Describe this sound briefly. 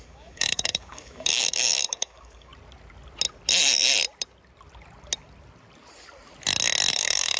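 Fly reel's click-and-pawl drag buzzing as line runs off the spool, starting and stopping abruptly: several short bursts.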